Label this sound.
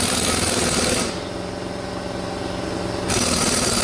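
air hammer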